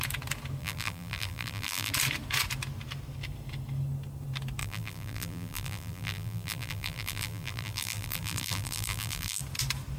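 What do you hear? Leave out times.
Plastic puzzle pieces clicking and clattering as the circular sections of an intersecting-circles twisty puzzle are turned by hand, in irregular runs of clicks, over a steady low hum.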